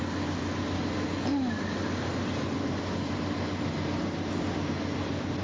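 Many pumps running together in a constant, steady drone with a low hum, pumping floodwater out of flooded basements.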